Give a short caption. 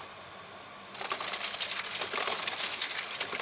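A bank of slide projectors changing slides under computer cueing.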